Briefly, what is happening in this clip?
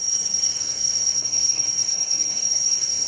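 Loud, steady, high-pitched drone of tropical rainforest insects.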